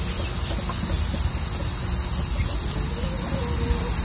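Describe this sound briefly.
Steady high-pitched drone of summer insects, with occasional soft calls and peeps from young chickens foraging, over a low rumble.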